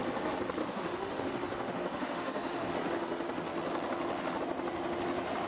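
Bell OH-58 Kiowa military helicopter flying low by, its main rotor beating rapidly over a steady engine drone. The sound comes in suddenly at the start and stays loud and even.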